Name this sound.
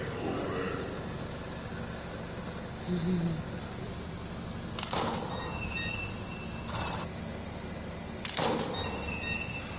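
camera flash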